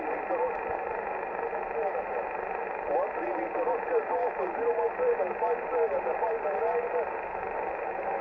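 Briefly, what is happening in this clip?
Radio transceiver's speaker giving out a steady rush of band-limited static with a weak, wavering voice faintly audible under it: a distant station answering a call on a poor path.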